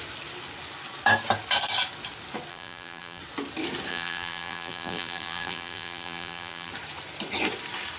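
Sliced taro root (arvi) tipped into a steel pot of masala frying in oil and stirred in, with a low sizzle throughout and sharp clatters against the pot, loudest about one and a half seconds in.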